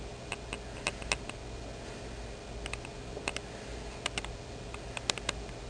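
Steady low hum and hiss with scattered light clicks, about a dozen, falling at irregular moments, the sharpest a little past four and a half seconds in.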